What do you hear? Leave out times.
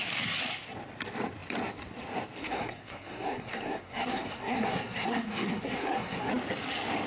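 Dry firewood branches clicking, cracking and scraping against one another in an irregular patter.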